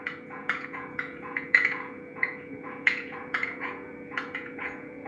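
Metal spoon scraping and clinking against the inside of a small glass bowl, about three light knocks a second, as thick chana dal (split chickpea) paste is scraped out of it.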